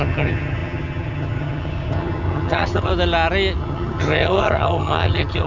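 Deep, steady rumble of a loaded Hino truck's diesel engine as it climbs past on the hill road, the rumble easing and turning uneven about two seconds in. A man's voice comes and goes over it.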